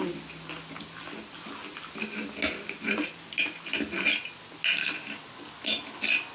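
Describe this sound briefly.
Meal sounds: a metal fork and knife clinking and scraping on ceramic plates in scattered short clicks, with soft mouth sounds of eating between them.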